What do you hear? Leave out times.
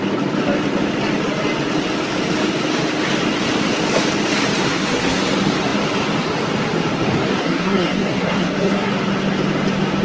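Waterbus engine running steadily as the boat cruises, a low drone under the rushing wash of water and wind.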